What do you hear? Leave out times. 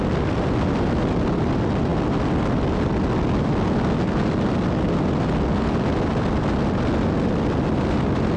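Steady rush of wind and road noise at highway speed, heavy in the lows, on a microphone moving alongside a semi truck, with no single engine note or sudden sound standing out.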